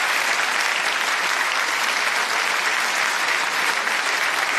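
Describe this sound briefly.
Large audience applauding, steady and unbroken throughout: a long ovation.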